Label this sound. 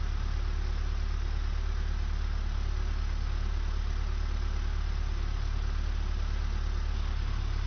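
tractor engine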